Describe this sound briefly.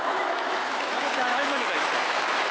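A large audience laughing and clapping.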